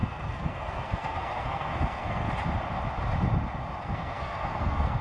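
Passenger train coaches rolling past on the rails, a steady rush of wheel-on-rail noise. Irregular low buffets of wind on the microphone run underneath.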